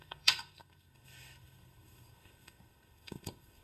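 Handling noises from the lotion pump bottle being picked up: one sharp click about half a second in, then a few faint clicks near the end, over a faint low hum that fades out.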